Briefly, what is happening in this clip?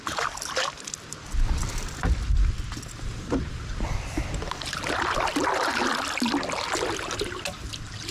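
Water splashing at the side of a plastic fishing kayak, with scattered knocks and a few dull thumps against the hull as gear and a fish are handled.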